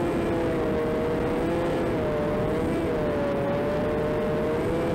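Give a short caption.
Electric motor and propeller of an AR600 flying wing whining steadily in flight over rushing air.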